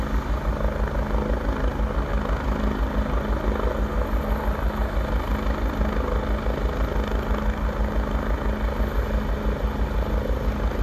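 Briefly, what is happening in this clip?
AgustaWestland AW109S Grand twin-engine helicopter hovering, its rotor giving a steady, fast, even pulsing beat with a steady hum over it.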